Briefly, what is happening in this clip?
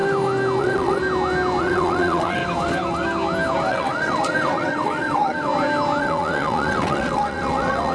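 Fire engine sirens on a responding fire truck.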